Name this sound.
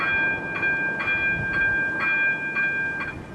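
crossing bell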